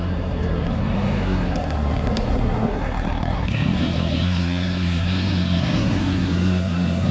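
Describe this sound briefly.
Off-road buggy engine running unevenly at low revs.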